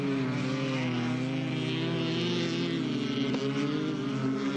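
Racing car engines running at speed on an ice track, their note holding steady with a slight up-and-down waver, over a steady hiss.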